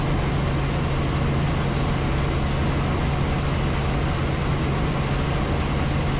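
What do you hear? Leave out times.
Helicopter in flight: a loud, unchanging drone of engine and rotors with a constant low hum underneath.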